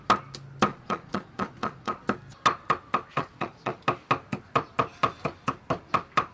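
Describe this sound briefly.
Cleaver chopping on a thick wooden chopping block, mincing garlic.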